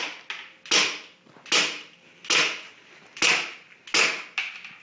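Airsoft pistol firing six shots, each a sharp crack with a short echo, about one every 0.8 to 0.9 seconds, with a few fainter ticks between shots.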